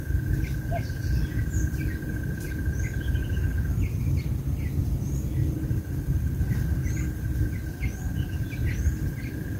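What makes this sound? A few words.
birds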